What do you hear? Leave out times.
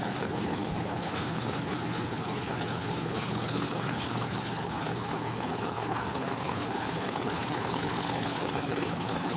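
Funny car drag-racing V8 engine idling loudly and steadily, a deep even rumble with no revving.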